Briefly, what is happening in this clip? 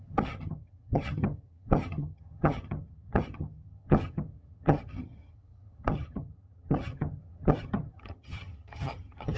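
Kitchen knife working on a wooden cutting board.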